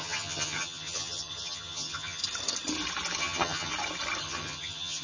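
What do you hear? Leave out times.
Kitchen tap running into a sink while things are rinsed under it.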